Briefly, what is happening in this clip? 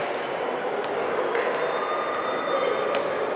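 Indoor volleyball play in a sports hall: several sharp smacks of the ball being struck, short high squeaks of shoes on the court floor, over a steady background of crowd and player voices.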